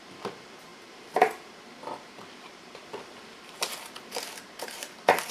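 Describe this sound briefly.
Kitchen knife chopping vegetables on a cutting board.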